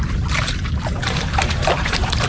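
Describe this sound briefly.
Sea water lapping and sloshing against a small outrigger fishing boat, over a steady low rumble, with many scattered small clicks and splashes.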